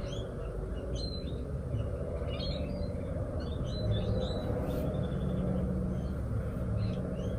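Small birds chirping in short, scattered bursts, over a steady low background rumble.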